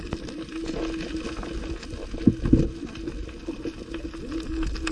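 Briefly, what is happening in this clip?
Muffled underwater sound picked up by a submerged camera.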